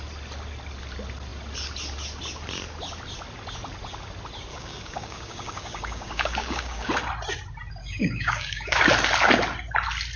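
A small hooked snakehead thrashing and splashing at the water's surface on the line, a dense run of fine splashes, with a few louder splashes near the end.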